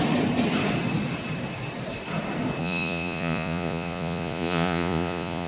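Steady rumbling workshop machinery noise. A thin, high metallic squeal rises over it from about half a second in and ends about three seconds in.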